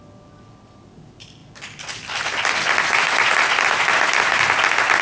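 The last note of a Yamaha keyboard fades out, and after a short hush an audience breaks into applause about two seconds in, building quickly to a steady, full round of clapping.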